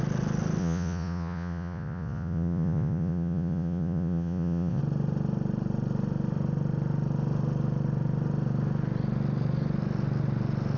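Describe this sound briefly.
Go-kart engine running hard through a lap, heard from onboard the kart, with a high whine that comes and goes.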